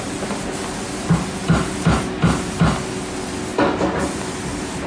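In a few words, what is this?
motor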